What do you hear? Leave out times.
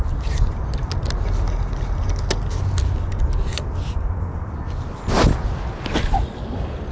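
Steady low rumble of wind and handling noise on a body-worn camera microphone while a spinning rod and reel are worked.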